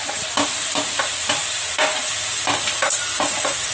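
A metal spoon scraping chopped vegetables off a plate into a hot pan, clicking and knocking against the plate about ten times at uneven intervals. Under it, a faint steady sizzle from the butter heating in the pan.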